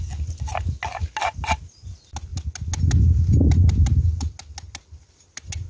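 Large kitchen knife cutting into the flesh of a peeled mango: scattered clicks early on, then a quick, even run of blade clicks near the end as the fruit is scored. A low rumble swells and fades in the middle, loudest about three and a half seconds in.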